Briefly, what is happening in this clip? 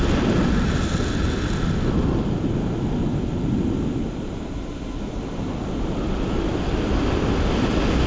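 Wind buffeting the action camera's microphone during a tandem paraglider flight, a loud low rumble that rises and falls in gusts.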